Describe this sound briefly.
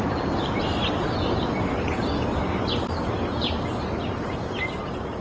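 Steady background ambience with faint bird chirps scattered through it.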